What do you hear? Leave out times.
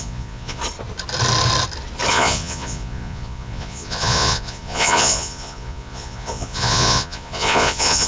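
Fabric handling at a sewing machine: the quilted pillow being shifted and pushed, with its attached plastic teething toys and rattles clinking and clacking now and then.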